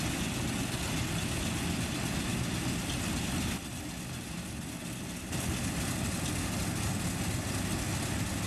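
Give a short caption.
Massey Ferguson 310 combine harvester running steadily while harvesting: a constant engine hum under the noise of the header and threshing machinery.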